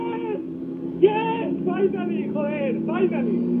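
Racing driver's team radio played through a TV speaker: a man's voice in several high-pitched, emotional shouts with no clear words, over a steady low drone.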